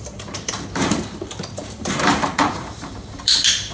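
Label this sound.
clicker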